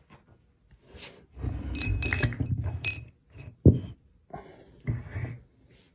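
Ball screw and its steel bearing-housing plate being handled: a run of metallic clinks with a short ringing about two seconds in, then two knocks a little over a second apart.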